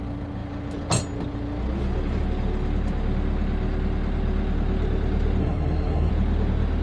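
Landini Powerfarm 95 tractor's diesel engine running, heard from inside the cab. There is a single sharp clunk about a second in, and soon after the engine picks up revs and runs a little louder.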